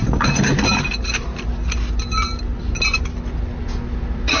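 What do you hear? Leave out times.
Aluminium fins and copper tubing of an air-conditioner coil being pulled apart by hand in a steel tray.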